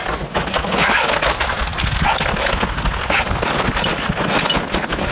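Footsteps on the ground with a player's gear rattling: a run of irregular clicks and knocks.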